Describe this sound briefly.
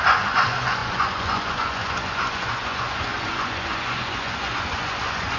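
Model railway trains running past on the track: the wheels click rapidly and evenly over the rail joints.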